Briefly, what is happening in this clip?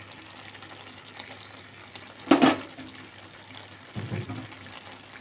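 Curry simmering in a kadai, a low steady bubbling, broken by a few brief knocks.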